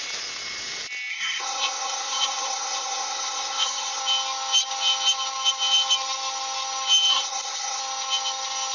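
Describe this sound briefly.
Wood lathe running while a turning tool cuts a spinning resin-cast piece.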